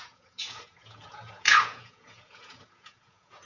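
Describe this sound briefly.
Metal ladle scraping and clinking against a metal wok while stirring a saucy stew of meat and potatoes.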